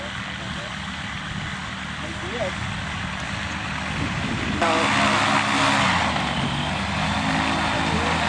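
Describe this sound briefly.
Light kit airplane's piston engine and propeller running as it taxis on grass.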